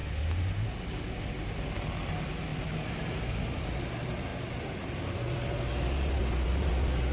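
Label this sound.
bus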